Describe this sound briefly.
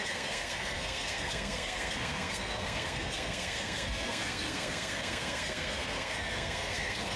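A level crossing's warbling two-tone alarm sounds as a Class 66 diesel locomotive passes.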